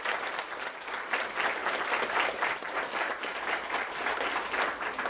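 A roomful of people applauding: many hands clapping together in a dense, steady patter.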